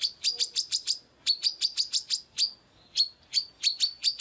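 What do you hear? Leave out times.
Female brown-throated sunbird (kolibri kelapa) singing hard.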